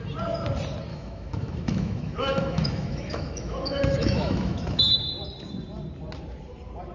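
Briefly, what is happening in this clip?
Basketball bouncing on a hardwood gym floor during play, with short impacts and background voices echoing in the large gym.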